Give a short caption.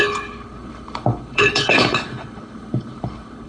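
Ice cubes popped from a silicone tray and dropped into a stainless steel tumbler, clinking against the metal with a short ringing tone.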